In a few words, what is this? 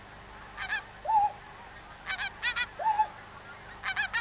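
goose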